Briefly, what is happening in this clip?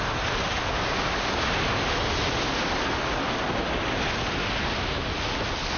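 River rapids at high water rushing and churning around a raft, a steady dense roar, with wind buffeting the camera microphone.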